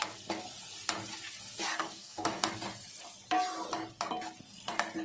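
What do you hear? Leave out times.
A spatula stirring thick bitter gourd and tomato thokku in a nonstick pan.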